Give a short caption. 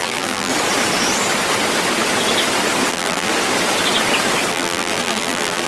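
Steady rush of running water with short, high bird chirps and tweets scattered over it, in small clusters.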